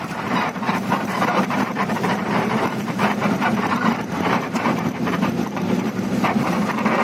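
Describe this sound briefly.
Bus engine running steadily while the bus drives, heard from inside the cabin at the front, with light rattles and knocks from the body.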